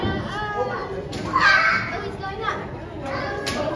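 Children's voices and chatter from visitors, with one child's loud, high call about one and a half seconds in.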